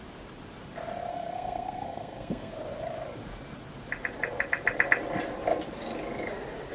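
Dinosaur-like creature calls dubbed onto the scene: a drawn-out moaning call, then a fast rattling trill of about eight pulses a second, followed by fainter calls.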